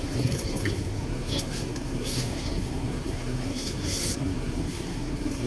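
Steady low rumble of a vehicle on the move and street traffic, with a single sharp click about half a second in and a few brief high hisses.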